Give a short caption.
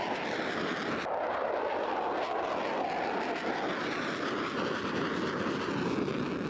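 F-15 Strike Eagle's twin jet engines running at high power during takeoff, a dense continuous jet noise.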